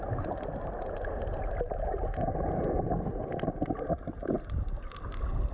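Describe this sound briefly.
Continuous muffled rush of water, sloshing and gurgling, picked up by a camera moving underwater and breaking the surface, with scattered sharp clicks.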